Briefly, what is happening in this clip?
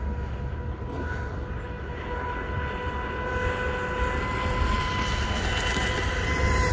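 SBY Aeromarine Titan 40 RC speedboat running at speed, its motor giving a steady high whine that grows louder and rises a little as the boat comes closer.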